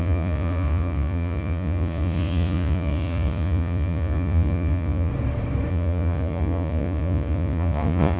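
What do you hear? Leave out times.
Sotetsu 8000 series electric train with Hitachi GTO-VVVF traction equipment, heard from on board while running on the rails.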